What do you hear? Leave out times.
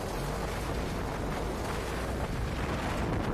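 Off-road jeep driving over a muddy dirt track: loud engine and rolling noise with heavy wind buffeting on the microphone, broken by frequent short knocks.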